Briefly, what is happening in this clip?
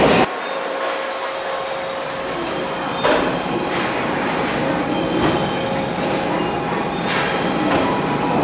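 JR West 227 series 'Red Wing' electric train pulling out of the platform, its traction motors whining slowly upward in pitch as it accelerates over the running noise of the wheels on the rails.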